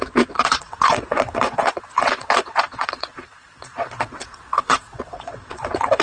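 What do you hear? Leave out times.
Close-miked crunching as a dry, crumbly white block is bitten and chewed.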